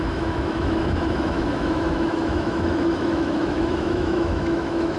Soundscapes > Urban
Electric tram operating on metal rails. High-pitched rail friction and metallic wheel screech, combined with steady electric motor hum. Rhythmic clacking over rail joints, bell or warning tone faintly audible. Reflections of sound from surrounding buildings, creating a resonant urban atmosphere. Recorded on a city street with embedded tram tracks. Recorded on iPhone 15 in Tampere. Recorded on iPhone 15 outdoors at a tram stop on a busy urban street. Used for study project purposes.